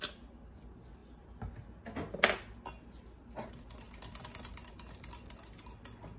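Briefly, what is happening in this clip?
A few separate knocks.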